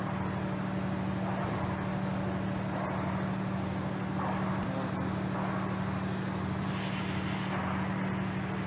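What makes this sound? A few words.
engine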